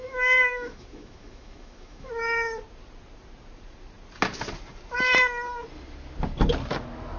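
A house cat meowing three times, short calls a couple of seconds apart, as it begs to be let outside. A few sharp clicks come between and after the later calls.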